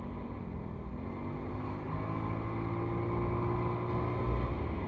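Small motorcycle's engine running under way, rising in pitch as it accelerates from about a second in, over a steady low rush of riding wind.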